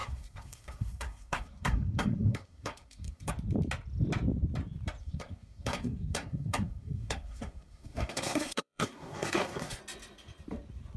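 A toddler tapping and scraping a spoon and a stick in a stainless steel sink: an irregular, rapid string of metallic clicks and knocks over a low rumble.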